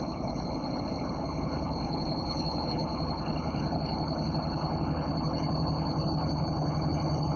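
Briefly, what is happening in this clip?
Front-loading washing machine in its final spin.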